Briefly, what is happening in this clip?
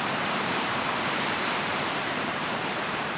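Sea surf breaking and washing over a boulder beach, a steady hiss.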